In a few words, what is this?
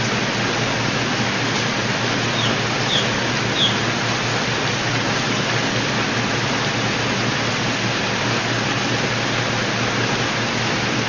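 background noise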